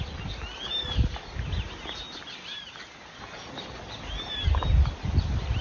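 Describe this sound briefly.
A chorus of high, short chirping calls, many overlapping and repeating.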